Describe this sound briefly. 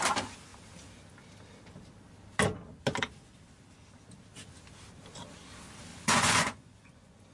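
Irregular metallic clicks, knocks and clatter of a chuck key and hand tools working a lathe's three-jaw chuck as a workpiece is set and tightened in the jaws.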